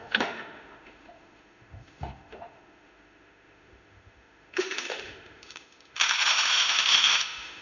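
Marbles clattering and clinking together in a dense, loud rattle that fades out, with a sharp knock shortly before it. Earlier come a few light knocks from a plastic toy truck being set down.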